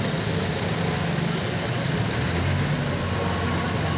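A motor vehicle engine idling, a steady low rumble.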